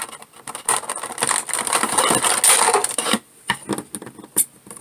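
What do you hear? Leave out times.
Scissors cutting plastic toy packaging.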